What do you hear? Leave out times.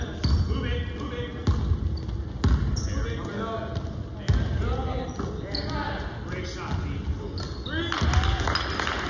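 A basketball bouncing repeatedly on a hardwood gym floor as it is dribbled, with indistinct shouting from players mixed in.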